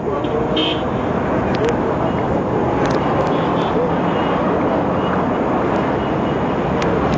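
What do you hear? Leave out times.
Busy street ambience: steady traffic noise mixed with crowd chatter.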